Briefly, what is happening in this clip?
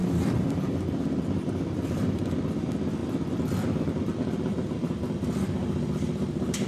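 Classic air-cooled racing superbike engines with open racing exhausts, freshly started in the pits.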